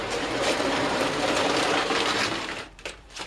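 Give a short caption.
Grape crusher-destemmer crushing grapes.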